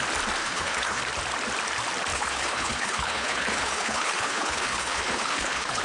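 Shallow river water running steadily over stones and gravel: the West Fork of the Gila River.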